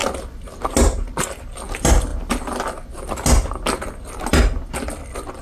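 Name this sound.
toy ball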